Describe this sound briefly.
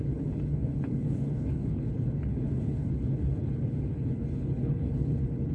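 Steady jet airliner cabin noise on approach: engine and airflow drone heard from a window seat over the wing engine, a low rumble with a thin steady hum on top.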